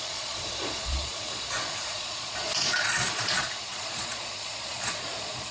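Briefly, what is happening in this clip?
Diced onions and green pepper sizzling steadily in oil in a nonstick frying pan.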